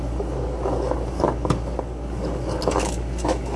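A disassembled plastic camping lantern being handled: scattered clicks, taps and rustles of plastic and metal parts, over a steady low hum.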